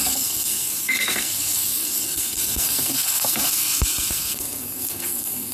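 Curry leaves sizzling in hot tempering oil in a nonstick pan, a steady hiss, with a wooden spatula stirring and giving a few sharp taps against the pan.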